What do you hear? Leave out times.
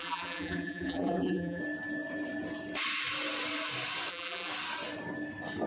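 An automatic jumbo roll toilet paper log saw running through its cutting cycle over a steady machine hum.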